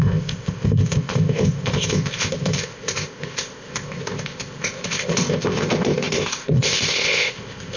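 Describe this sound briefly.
Small metal hardware and an aluminium heatsink plate being handled: many light clicks and rattles as the solid state relays are taken back off the plate.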